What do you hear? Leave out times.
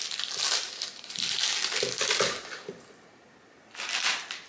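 Food packaging crinkling and crumpling as it is handled, in two bursts.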